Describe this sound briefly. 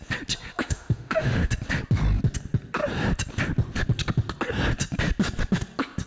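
Solo beatboxing into a handheld microphone, amplified through a PA.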